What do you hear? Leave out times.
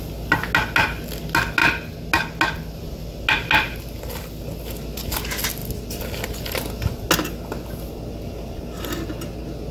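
Masonry trowel tapping a concrete block down into its mortar bed.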